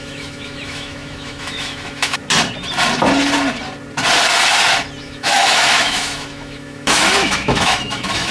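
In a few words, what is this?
foam cutting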